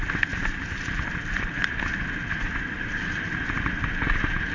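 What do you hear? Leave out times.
Running footfalls on a muddy trail and wind rushing over a body-worn action camera's microphone as a runner is pulled along by a dog on a bungee leash.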